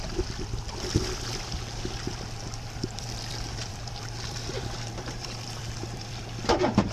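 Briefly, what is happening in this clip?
A hooked fish splashing and thrashing at the surface beside a boat as it is reeled in, with water sloshing against the hull over a steady low hum.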